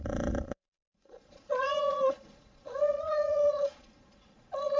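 A domestic cat purring, cut off suddenly, then after a short pause meowing three times. Each meow is long and held level in pitch, and the middle one is the longest.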